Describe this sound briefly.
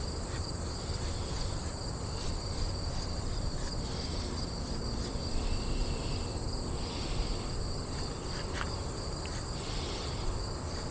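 Steady high-pitched insect-like trilling at two pitches over a low background hum.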